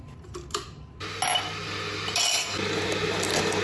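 Two sharp clinks of a glass teapot and its metal infuser being handled, over a steady hiss from an electric kettle heating water that fills out about two-thirds of the way through.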